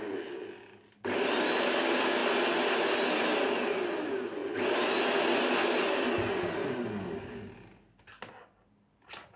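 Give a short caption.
Small electric kitchen chopper-grinder run in about four loud pulses with short breaks between them, its motor whine rising in pitch as it spins up and dropping away as it stops. A few light handling clicks come before it starts.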